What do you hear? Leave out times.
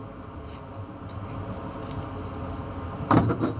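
Handling noise as jaw harps and their packaging are picked up and moved.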